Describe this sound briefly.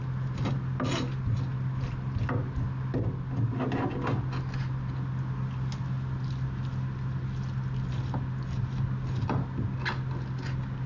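Kitchen knife knocking and scraping on a wooden cutting board as a rockfish is cleaned: irregular sharp taps and scrapes, with a steady low hum underneath.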